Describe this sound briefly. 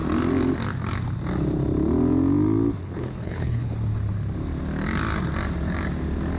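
ATV engine running while being ridden, its pitch rising and falling with the throttle, with scattered clattering knocks and rattles throughout.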